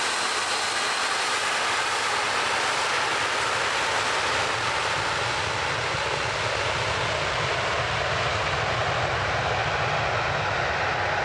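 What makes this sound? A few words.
jet engine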